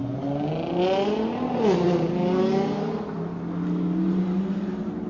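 Lamborghini Gallardo's V10 engine accelerating away, its pitch climbing, then falling sharply just before one and a half seconds in and climbing again more slowly as it pulls on.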